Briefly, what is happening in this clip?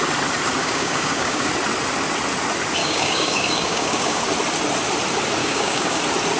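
Mountain stream running over rocks and small cascades.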